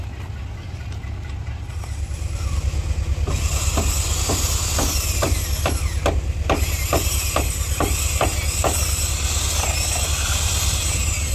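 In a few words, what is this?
hammer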